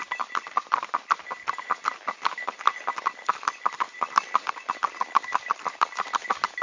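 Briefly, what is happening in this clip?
Hooves of a ridden horse striking an asphalt road in a steady, even clip-clop rhythm.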